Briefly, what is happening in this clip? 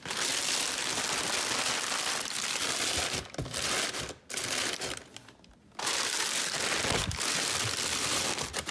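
A few light knocks as a gift box is set down in a cardboard shipping box.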